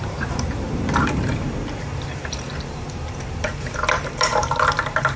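Brewed coffee poured from a mug into a glass of milk and ice, a faint trickle, then a run of sharp glassy clinks near the end as the ice shifts against the glass.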